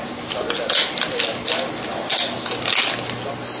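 Handling noise of plastic wrestling action figures in a toy wrestling ring: faint rustling with a few sharp clicks, one about a second in and a louder one near three seconds.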